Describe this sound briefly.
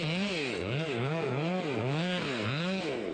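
Chainsaw at full throttle cutting into a dead, hollow red oak.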